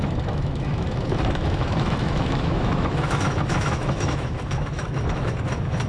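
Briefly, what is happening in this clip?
Ravine Flyer II wooden roller coaster train climbing its chain lift hill: a steady low rumble of the lift chain under rapid, even clacking.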